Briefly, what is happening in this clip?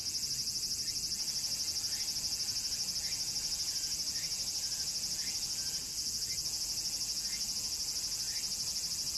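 Insect chorus.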